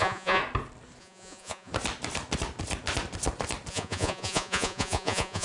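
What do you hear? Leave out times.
A tarot deck being shuffled hand over hand.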